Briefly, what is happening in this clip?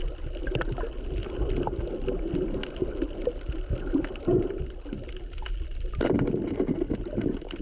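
Underwater sound picked up by a submerged camera: muffled water movement and gurgling.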